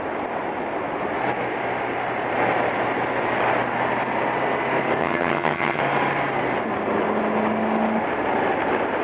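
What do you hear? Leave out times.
Car driving at speed on an open road.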